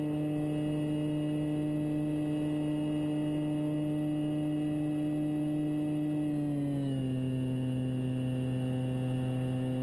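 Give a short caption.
Multiplex Mentor RC plane's electric motor and propeller droning, heard close up from the plane itself.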